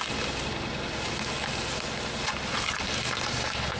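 A whole green apple crunching under a slowly rolling car tyre: a few sharp cracks, then a close run of cracks about three seconds in as it bursts flat, over the car's steady low engine hum.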